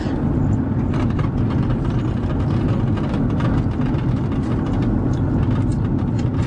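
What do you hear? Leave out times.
Steady low rumble of a car heard from inside its cabin.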